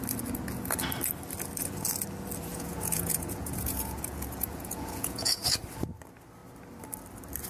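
Light handling noise: scattered small clicks and rustles as fingers press CAT5 wires into the plastic slots of an RJ45 punch-down jack, with a few sharper clicks spread through it.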